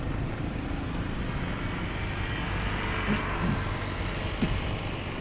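Street traffic heard from a moving motorbike in a city: a steady low engine drone with tyre and wind noise, and scooters and cars passing close by.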